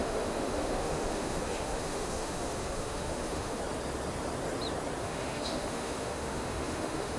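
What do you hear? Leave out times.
Open-field outdoor ambience: a steady wind rush over grass, with short series of high, quick chirps coming and going throughout.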